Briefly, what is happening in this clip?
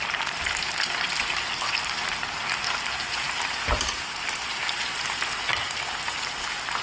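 Batter-coated shrimp deep-frying in a pan of hot oil, sizzling and crackling steadily.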